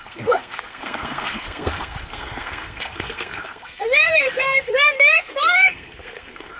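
Water splashing as children swim in shallow lake water. About four seconds in, a child's high voice calls out for about two seconds.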